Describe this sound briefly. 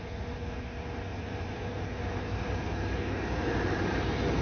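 Diesel locomotive BR235 hauling a train of tank wagons, approaching and growing steadily louder throughout, with a steady hum from the engine.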